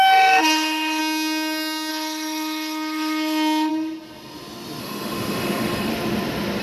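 Locomotive horn: a brief higher note, then a long lower blast of about three and a half seconds. After it, the rising rumble of an express train approaching at speed.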